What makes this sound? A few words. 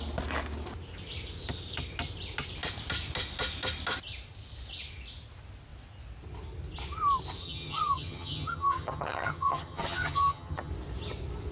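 hammer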